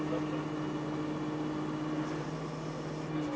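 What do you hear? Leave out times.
Heavy truck engine running at a steady speed: a low, even hum with fainter higher whining tones.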